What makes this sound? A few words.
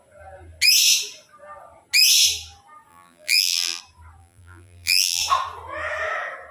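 lovebird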